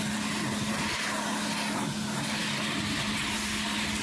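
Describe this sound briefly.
Pressure-washer lance spraying a high-pressure jet of water onto a mini digger's muddy tracks and the concrete, a steady hiss with a steady hum underneath.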